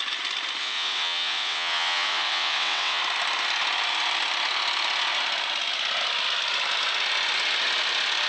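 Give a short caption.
Small gasoline engine of a miniature Tin Lizzie (Model T-style) car idling, a rapid, steady chugging that dips slightly in loudness a few times.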